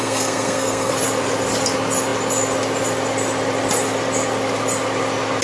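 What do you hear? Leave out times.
Torn pieces of khuboos flatbread dropped by hand into a pot of hot water, faint against a steady electrical hum.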